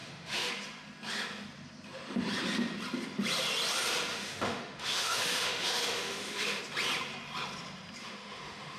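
RC drift car on an MST chassis, its electric motor whining in repeated throttle bursts as it slides on a tiled floor, tyres scrubbing. The loudest surges come around three and a half and four and a half to five and a half seconds in.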